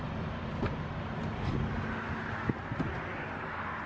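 Steady road traffic noise, with a few faint clicks and knocks of handling around the car door.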